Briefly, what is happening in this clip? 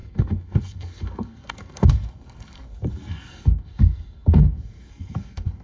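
Steel crowbar prying up an old wooden door sill: an irregular run of knocks, creaks and cracks of wood and metal.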